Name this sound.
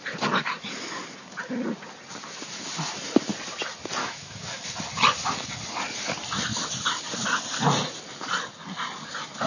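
dog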